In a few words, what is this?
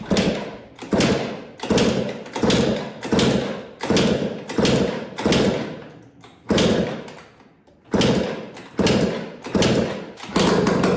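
scooter kick-start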